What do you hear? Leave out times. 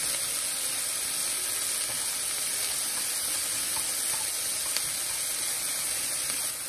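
Chicken and sliced onion sizzling in a hot frying pan, stirred with chopsticks.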